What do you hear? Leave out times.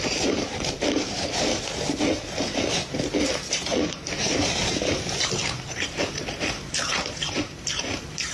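Freezer frost being chewed and crunched close to a clip-on microphone: a dense, continuous run of crisp crunches.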